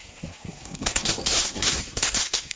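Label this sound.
firework fountain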